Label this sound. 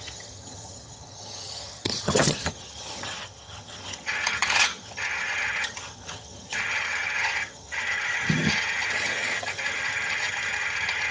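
radio receiver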